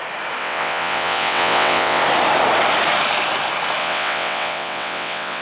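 Airbus A320 jet engines and airframe noise as the airliner rolls past on the runway just after landing, swelling to a loud peak about two and a half seconds in and then fading as it goes by.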